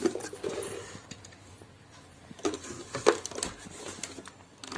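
Thin clear plastic container being handled, its wall crinkling, with a few sharp clicks and taps as a metal strip and wire are worked inside it.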